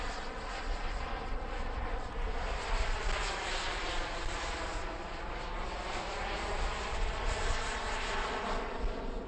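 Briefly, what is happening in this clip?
Twin-turbine radio-controlled model jet, a Skymaster Su-30, flying aerobatics overhead with a continuous jet-turbine roar. The sound sweeps down and back up in a hollow, phasing whoosh several times as the jet passes back and forth.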